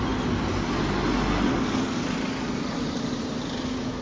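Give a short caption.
Diesel buses in street traffic.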